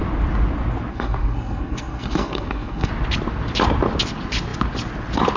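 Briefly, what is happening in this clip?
Tennis rally on a hard court.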